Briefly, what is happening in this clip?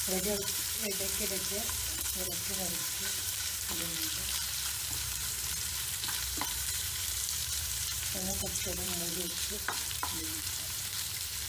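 Marinated prawns sizzling in hot oil in a nonstick pan as they are stirred with a wooden spatula. The spatula knocks against the pan now and then.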